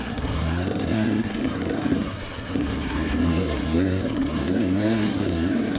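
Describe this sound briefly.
KTM XC 300 two-stroke dirt bike engine revving up and down over and over in short bursts of throttle as it climbs a rocky creek bed at low speed.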